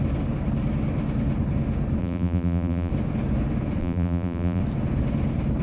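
Steady low hum and rumble of background noise, unchanging throughout, with no distinct sounds rising above it.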